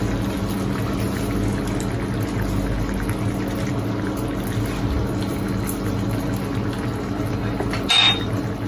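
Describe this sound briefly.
Pork in coconut milk simmering in a frying pan as it is stirred with a silicone spoon: a steady low bubbling.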